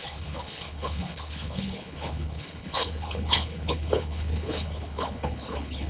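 A person chewing food with the mouth open: faint, irregular wet smacks and clicks, a few louder ones about two and a half and three and a half seconds in, over a steady low hum.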